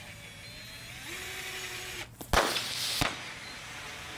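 Cordless drill running a screw into a spent DJI Phantom 1 LiPo battery pack. About two and a half seconds in, the punctured pack vents in thermal runaway with a loud sudden pop and rush of gas, then a second sharp pop, and goes on hissing steadily as it pours out smoke.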